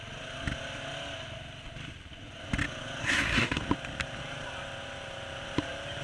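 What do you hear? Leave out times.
Polaris RZR 900 side-by-side's engine running steadily while driving a rough mud trail.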